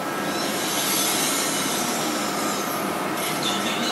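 Soft rustling of a fabric cloth being rolled by hand on a wooden tabletop, over a faint, steady room hum.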